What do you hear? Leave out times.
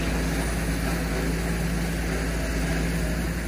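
Dump truck engine running steadily while the tipper bed is raised to dump its load of sand. Sand is pouring out over the tailgate.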